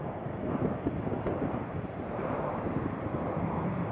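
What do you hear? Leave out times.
Boeing 747's four jet engines: a steady rumbling roar as the jumbo jet rolls out after touchdown.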